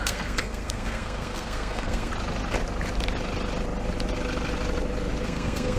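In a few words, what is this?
engine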